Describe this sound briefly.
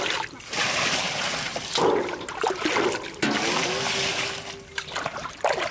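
Water splashing as a steel bowl pours it over bell peppers in a metal basin and scoops more from a water tank. It comes in several separate splashy stretches with short breaks between them.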